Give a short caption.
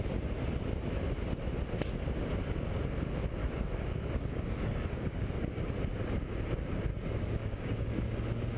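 Car driving at steady speed, heard from a camera mounted on the outside of the body: a steady rumble of wind buffeting and tyre noise, with the engine running faintly underneath.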